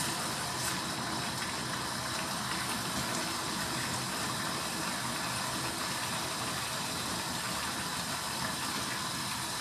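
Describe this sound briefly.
Steady simmering and sizzling of vegetables in a little broth in a wok, with a few faint taps and scrapes of the spatula.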